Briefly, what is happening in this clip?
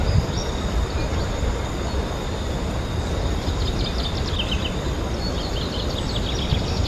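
Outdoor ambience of birds chirping and trilling in short, scattered calls over a thin steady insect hum, with a low rumble of wind that swells a couple of times.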